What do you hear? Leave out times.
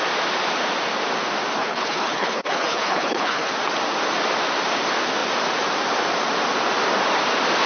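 Pacific surf breaking on rocks far below the cliffs, heard as a steady, even wash of ocean noise with little rise and fall.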